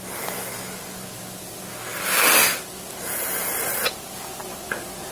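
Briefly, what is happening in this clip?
A person breathing noisily close to the microphone, in several hissing breaths or sniffs.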